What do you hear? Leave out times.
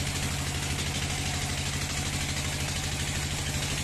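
Band sawmill running with a steady low machine hum.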